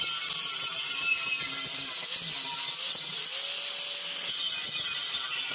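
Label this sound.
angle grinder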